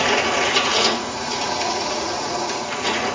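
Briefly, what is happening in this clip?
Small benchtop drill press running, its 5/8-inch Forstner bit boring into a wooden mast. The cutting noise rises in repeated bouts as the bit is fed down into the wood.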